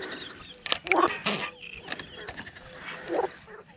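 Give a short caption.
Frogs croaking from the pond.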